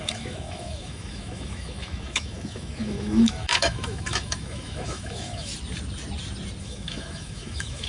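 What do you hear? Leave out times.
Chickens clucking in the background, with scattered sharp clicks and crunches of eating fried snake pieces.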